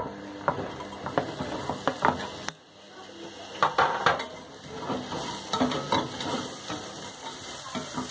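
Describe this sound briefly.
Sliced onions sizzling as they fry in a pot, stirred and scraped with a slotted spatula.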